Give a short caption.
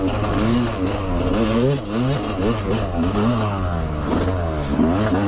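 Yamaha dirt bike engine revving up and falling back over and over as it is ridden hard along a dirt trail, its pitch climbing and dropping several times with throttle and gear changes, with rattles and scrapes from the trail.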